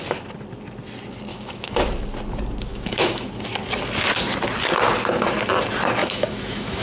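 Paper and cardboard casing of a small spinning firework being picked and peeled apart by hand: light crinkling and crackling, faint at first, with sharper rustles from about one and a half seconds in.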